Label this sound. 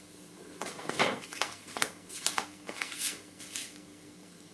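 cat paw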